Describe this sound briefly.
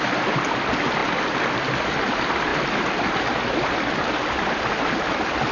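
Shallow stream running over rocks.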